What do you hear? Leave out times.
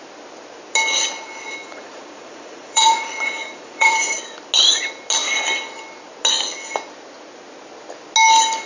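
A spoon clinking and scraping against a bowl while scooping ice cream, in irregular runs of quick clinks with pauses between. Each strike leaves the bowl ringing briefly.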